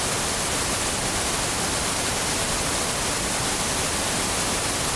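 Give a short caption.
TV static: a steady, even hiss, brightest in the treble, that never changes.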